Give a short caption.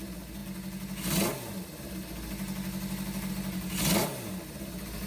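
Honda CB550's air-cooled inline-four idling steadily through an aftermarket Moto GP Werks exhaust.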